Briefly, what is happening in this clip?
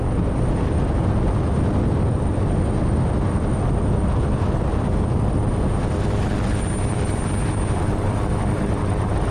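Search-and-rescue helicopter, an AgustaWestland AW139, hovering.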